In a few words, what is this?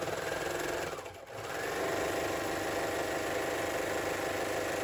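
serger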